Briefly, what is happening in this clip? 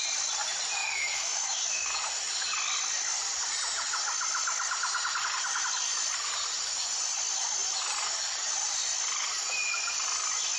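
Forest ambience: birds calling with short whistled glides and a rapid trill, over a steady high insect chirping that repeats at an even beat.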